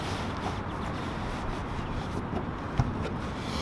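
Nylon main parachute canopy rustling and rubbing as it is S-folded and pressed flat by hand to squeeze the air out, with a single knock about three seconds in.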